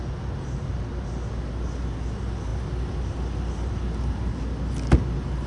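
A steady low hum, then near the end two sharp clicks, the second louder: the Range Rover Sport's front door handle being pulled and its latch releasing as the door opens.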